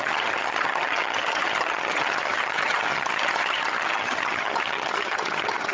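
Applause: a group of many people clapping their hands steadily.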